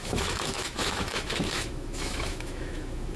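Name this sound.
plastic bags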